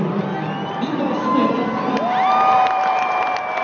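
Large stadium crowd cheering, with long held whoops rising above the din from about halfway through.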